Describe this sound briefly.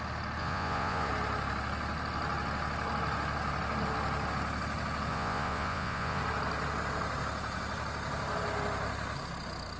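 Ford 4610 tractor's three-cylinder diesel engine running under load while pulling a trailer heavily loaded with firewood.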